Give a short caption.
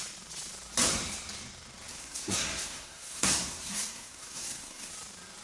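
Boxing gloves punching focus mitts held by a trainer. Several sharp smacks land at irregular spacing.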